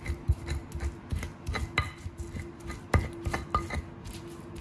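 Stone pestle (ulekan) pounding and grinding in a stone mortar (cobek), crushing chilli, garlic and kencur paste with a lump of palm sugar: irregular knocks and scrapes of stone on stone, over a faint steady hum.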